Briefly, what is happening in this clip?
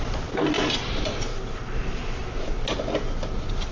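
Small 3D-printed plastic model parts handled and pressed together by hand without glue.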